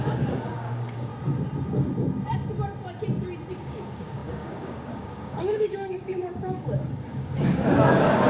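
Indistinct voices, a few short pitched utterances, over a steady low rumble.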